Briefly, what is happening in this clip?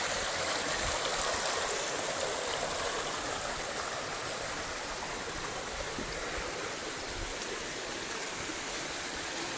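Shallow creek water rushing steadily over a smooth bedrock chute, heard close to the water.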